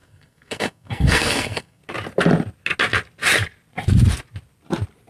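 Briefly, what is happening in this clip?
Hands handling tools and their packaging: a hard plastic tool case being closed and moved, and blister-packed tools picked up and set down, heard as a run of short rustles, clicks and knocks.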